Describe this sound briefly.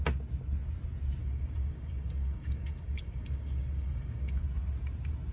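Steady low background hum, with a few light clicks and taps of a screwdriver and small screws as the metering-diaphragm cover is unscrewed from a small chainsaw carburetor and the carburetor is handled.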